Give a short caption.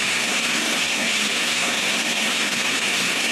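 Ninja CT661V Smart Screen Duo countertop blender running steadily on its ice cream program, blending ice cream and milk.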